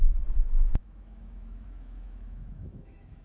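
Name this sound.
wind noise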